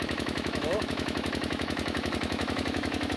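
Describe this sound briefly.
Single-cylinder Petter-type diesel engine of an irrigation pump running steadily, with a rapid, even exhaust beat. It has just been crank-started and runs with its fuel system freshly bled of air.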